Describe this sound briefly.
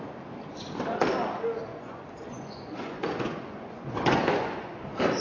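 A squash rally.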